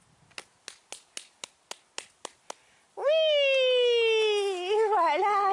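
A quick, even run of about nine light clicks, roughly four a second, followed about three seconds in by a long, slowly falling 'ohhh' in a woman's high, coaxing voice that breaks into short syllables near the end.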